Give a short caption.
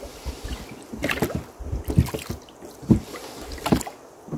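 Rowboat under oars.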